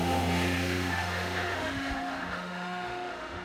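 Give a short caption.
Desert Aircraft DA-120 twin-cylinder two-stroke petrol engine and propeller of a large-scale RC aerobatic plane, running steadily on the ground.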